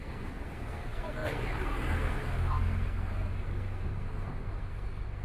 Zhongyuan St., Zhongshan Dist. - walking in the Street
walking in the Zhongyuan St., Traffic Sound, from Minquan E. Rd. to Nong'an St., Binaural recordings, Zoom H4n+ Soundman OKM II